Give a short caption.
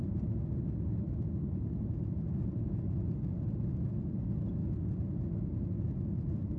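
Boeing 737-800's CFM56-7B turbofan engines at takeoff thrust heard inside the cabin: a loud, steady noise that holds unchanged as the jet lifts off and climbs.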